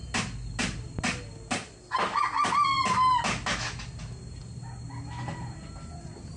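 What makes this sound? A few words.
rooster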